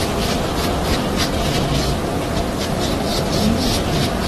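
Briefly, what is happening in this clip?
Paintbrush laying acrylic paint in short, quick dabbing strokes: a faint, repeated brushing.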